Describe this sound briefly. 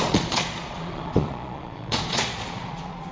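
Airsoft gunfire.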